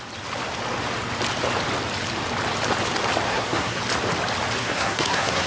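Small waves washing up and breaking on a sandy beach: a steady rush of surf with a light fizzing crackle.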